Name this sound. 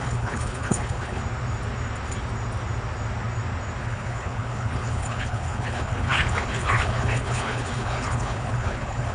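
dog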